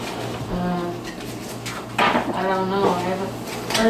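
A single sharp knock about halfway through as a phone is set down on a kitchen counter, with soft voices and no clear words before and after it.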